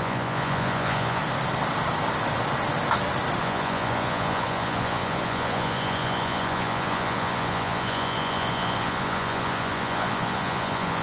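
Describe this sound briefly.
Backyard ambience: a high, fast insect trill keeps going, with a few short high peeps.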